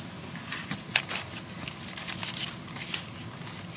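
Thin Bible pages rustling and flicking as they are turned, with a few crisp flicks about a second in, over a steady low room hum.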